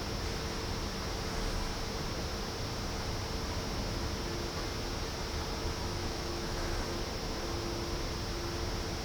"Round midnight first day of students college closing in the time of COVID19" Soundscape
Chapter CXXII of Ascolto il tuo cuore, città. I listen to your heart, city
Sunday, August 2nd 2020, four months and twenty-two days after the first soundwalk (March 10th) during the night of closure by the law of all the public places due to the epidemic of COVID19.
Start at 00:55 a.m. end at 01:29 a.m. duration of recording 33’47”
The students college (Collegio Universitario Renato Einaudi) closed the day before for summer vacation.
About 30 minutes of this recording are recorded on video too (file name )
Go to previous similar situation, Chapter CXXI, last day of college opening